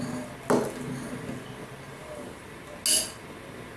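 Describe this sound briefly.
Metal knife and spoon clinking against a glass bowl while cutting and scooping set strawberry jam: about five sharp, scattered clinks.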